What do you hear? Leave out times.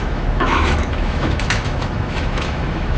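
Hands working at a Porsche 924's door sill trim and carpet: a series of short scrapes and rustles with scattered clicks.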